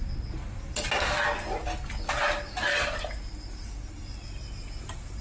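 A spatula stirring rice and water in an aluminium pressure cooker, scraping against the pot in four short strokes between about a half and three seconds in.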